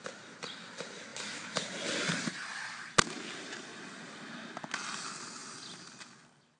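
Skateboard rolling over pavement, its wheels clacking over joints about twice a second, with one sharp, loud smack of the board about three seconds in. The sound stops abruptly near the end.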